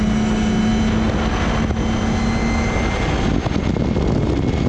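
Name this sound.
ATV engine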